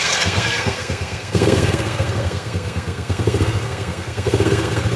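Red Honda underbone motorcycle being started: the engine catches about one and a half seconds in and then runs, its sound rising and falling unevenly.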